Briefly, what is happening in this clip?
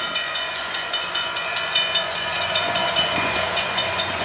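Level-crossing bells ringing steadily as a GE-powered freight train approaches, with a rumbling noise that rises and falls.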